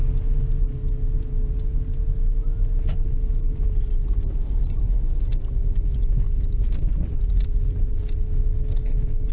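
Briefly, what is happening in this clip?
Car on the move, heard from inside the cabin: a steady low road and engine rumble with a faint wavering engine tone.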